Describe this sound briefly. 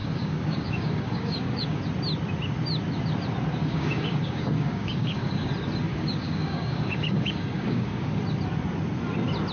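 Baby chicks and ducklings peeping: many short, high-pitched cheeps overlapping all through, over a steady low hum.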